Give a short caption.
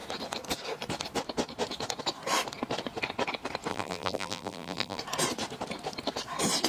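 Close-miked chewing and lip-smacking of soft, fatty braised pork knuckle: many quick sticky clicks and smacks, with no crunch.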